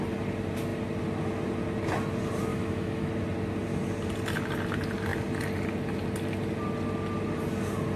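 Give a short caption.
Steady mechanical hum, with a few light clicks and knocks as plastic popsicle molds and their stick lids are handled and pressed into place.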